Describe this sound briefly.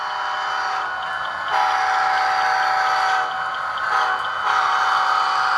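A diesel locomotive's air horn blows the grade-crossing pattern of long and short blasts, ending long, short, long, over a steady engine sound. A crossing bell ticks faintly throughout. This is the sound of the BNSF locomotives on an HO model layout.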